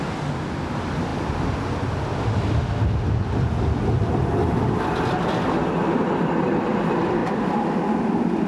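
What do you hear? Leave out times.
Ganz articulated tram running past on its riverside track.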